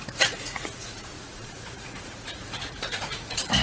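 Vintage trading cards and a soft plastic card sleeve being handled: two light clicks about half a second apart at the start, then faint rustling.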